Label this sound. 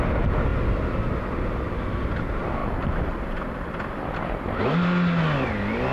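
vehicle horn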